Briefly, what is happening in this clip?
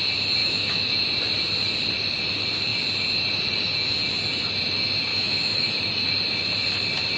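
Steady insect chorus: two unbroken high-pitched tones.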